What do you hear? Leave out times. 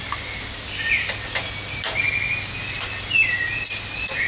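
A metal spoon clinking and knocking against a stainless steel saucepan as the stew is turned over, about eight sharp, irregular knocks. Birds chirp in the background over a steady low hum.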